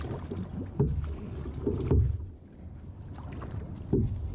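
Small boat being paddled: paddle strokes in the water with sharp knocks of the paddle against the hull about a second in, twice around two seconds and near the end, over a steady low rumble.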